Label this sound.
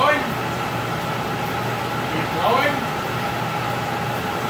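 blowpipe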